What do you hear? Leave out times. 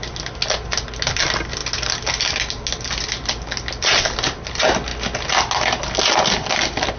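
Basketball trading card pack wrappers being torn open and crinkled by hand.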